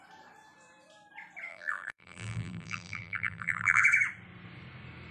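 Caged black-naped oriole calling: soft gliding whistles, then after a brief break a rapid run of loud, harsh notes, loudest about three and a half seconds in, over a low background hum.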